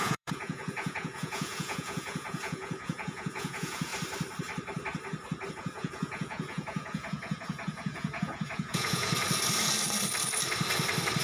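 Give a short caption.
Band saw running and cutting a wooden block, a steady drone with fast, even pulsing.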